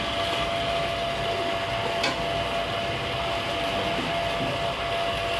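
Electric refrigeration vacuum pump running steadily, evacuating a split air conditioner's refrigerant pipes: a constant motor hum and hiss with a thin steady tone, and a brief click about two seconds in.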